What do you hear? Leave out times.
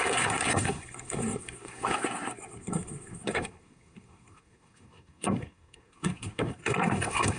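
Irregular knocks and rustling of handling in a small wooden boat as a fishing handline is worked.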